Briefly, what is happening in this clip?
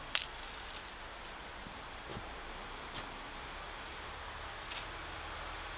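Light handling noise as foam pool noodle is worked onto a PVC-pipe leg.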